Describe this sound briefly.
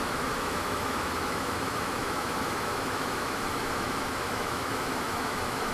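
Car coasting down on a chassis dynamometer with the clutch engaged after a power run, the rollers, tyres and drivetrain spinning down: a whine whose pitch falls slowly over a steady rushing noise. This is the coast-down stage in which the dyno measures drivetrain losses.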